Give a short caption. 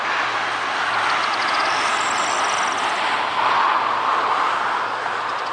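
Jet engines of a Boeing 757-200 freighter running as it moves along the ground.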